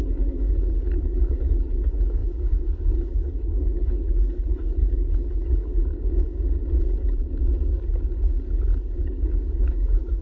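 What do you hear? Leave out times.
Steady rumble of wind buffeting and road vibration picked up by a handlebar-mounted camera on a bicycle rolling over pavement.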